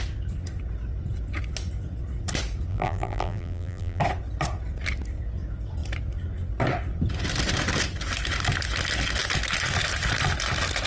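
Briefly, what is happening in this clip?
Baking paper rustling and crinkling in dense bursts as it is rolled up around strips of bacon.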